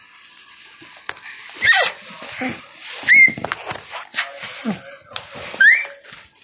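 Baby making several short, high-pitched squeals, some gliding upward in pitch, with soft breathy noises between them.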